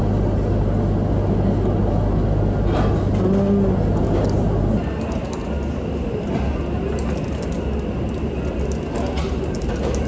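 Café room noise: a steady low hum, which changes to a lower, thinner hum about four and a half seconds in. There is a brief knock near the end.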